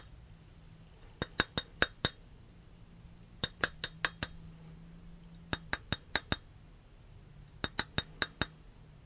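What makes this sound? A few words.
glass jar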